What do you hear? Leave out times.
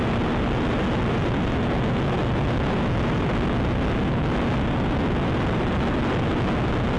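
An RC model plane's motor and propeller heard through its onboard camera's microphone in flight: a loud, clipped, steady rush of propeller and wind noise with a faint hum that wavers in pitch as the throttle changes.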